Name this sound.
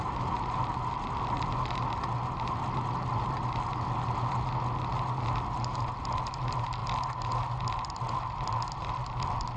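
bicycle riding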